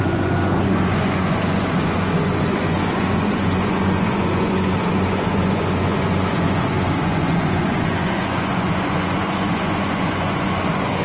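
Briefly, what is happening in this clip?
Cummins 6CTA8.3 six-cylinder turbocharged diesel engine of a 150 kW generator set running at a steady speed, a constant even drone.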